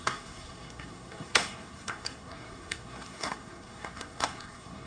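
A few short, sharp clicks and scrapes of a metal knife and fork against a plate as food is cut and picked up, the loudest about one and a half seconds in.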